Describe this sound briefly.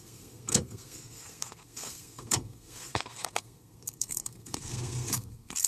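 1978 Chevrolet C10 engine on a cold start, turning over and sputtering in bursts while the gas pedal is pumped.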